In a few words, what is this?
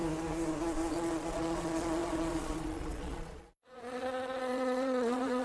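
bee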